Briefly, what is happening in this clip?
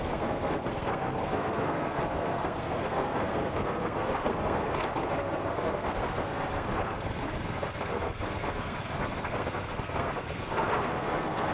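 Steady wind rushing over the microphone of a camera carried on a moving vehicle, mixed with the vehicle's road and engine noise.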